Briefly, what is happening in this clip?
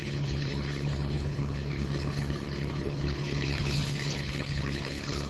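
Antique farm tractor engine running steadily under heavy load as it pulls a weight-transfer sled, holding one even note.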